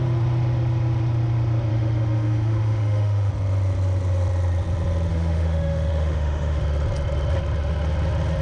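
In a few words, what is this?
vehicle engine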